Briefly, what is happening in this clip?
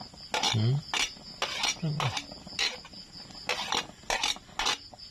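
Crickets chirping steadily in a high, pulsing trill.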